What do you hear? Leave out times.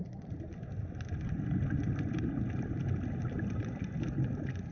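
Underwater diving audio.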